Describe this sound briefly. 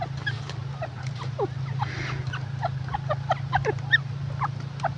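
Grey francolin giving soft, short squeaky calls.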